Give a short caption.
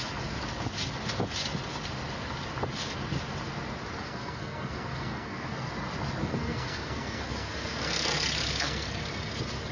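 Steady road and engine noise of a moving car, heard from inside the cabin.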